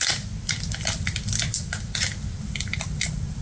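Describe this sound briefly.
Foil wrapper of a Pokémon card booster pack crinkling in irregular crackles and ticks as it is handled and pulled at to tear it open.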